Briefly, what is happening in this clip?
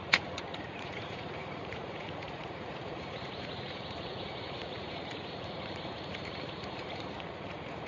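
Steady rush of flowing river water.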